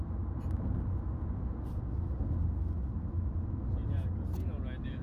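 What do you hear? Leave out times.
Steady low road rumble inside a moving car's cabin: tyre and engine noise while driving across a highway bridge.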